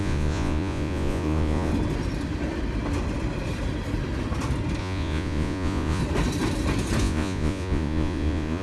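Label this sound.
freight train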